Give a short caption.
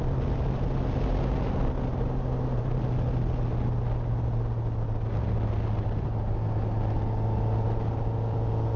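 Sport motorcycle engine running steadily at cruising speed.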